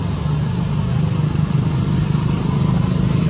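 A steady low engine hum, like a motor idling.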